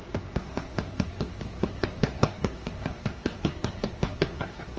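Fingertips tapping the side of the ribcage just below the armpit, the EFT under-arm point: faint, quick, even taps at about six a second that fade out near the end.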